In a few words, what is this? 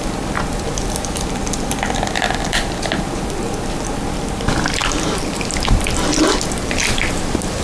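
eating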